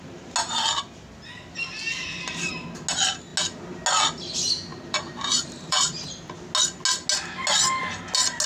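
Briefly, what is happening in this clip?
A kitchen knife tapping and scraping on a plate while chopping red chilies and pushing the pieces off the plate.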